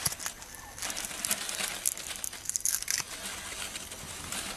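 Irregular crinkling and crunching foley, as of dry leaves and foliage being crushed, made to stand in for chimpanzees rushing through leaf litter and branches.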